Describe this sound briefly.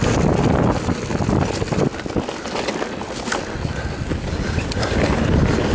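Wind buffeting the camera microphone over a mountain bike's tyres running fast on a dirt and grass trail, with frequent short knocks and rattles from the bike over bumps.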